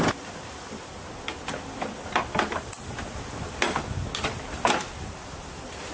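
Rail vehicle running along the track, cut off abruptly a moment in. Then a scatter of irregular sharp clicks and knocks over a faint outdoor background.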